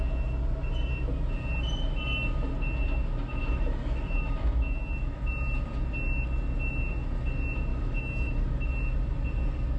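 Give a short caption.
Case excavator's diesel engine running under load as the machine tracks onto a trailer, heard from inside the cab.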